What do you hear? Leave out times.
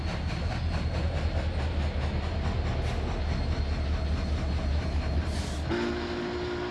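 Union Pacific 844 steam locomotive coming on at speed, its rapid exhaust beats growing louder over a heavy rumble of wheels and running gear.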